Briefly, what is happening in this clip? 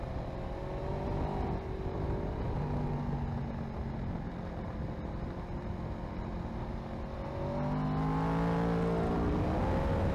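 Aprilia Tuono V4R's V4 engine through an Ozdany aftermarket exhaust, heard onboard while riding.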